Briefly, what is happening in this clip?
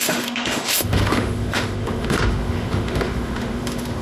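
Clicks and knocks of a garden hose being handled and fitted to a travel trailer's fresh-water inlet, over a steady low rumble.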